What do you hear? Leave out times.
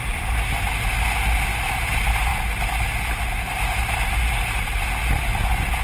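A motorcycle running at steady cruising speed, heavy wind rushing over a bike-mounted camera's microphone, with a steady hum from the engine and tyres beneath it.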